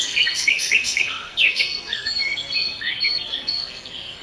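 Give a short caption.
Small birds chirping and twittering.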